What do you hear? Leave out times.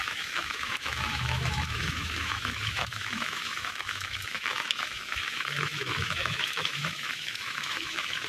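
Steady rain falling on wet pavement: an even hiss with many small drop ticks.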